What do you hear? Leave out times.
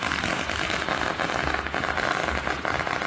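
A long string of firecrackers hung from a pole going off continuously: a dense rattle of rapid bangs that keeps up without a break.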